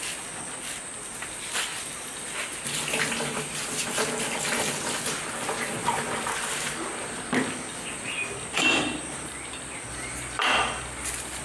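Kitchenware handled at a stainless-steel sink and stone counter: faint rustling and water sloshing as a plastic saucepan is dipped, then four sharp knocks in the second half, two of them loud, as the saucepan and a metal kettle are set down and handled.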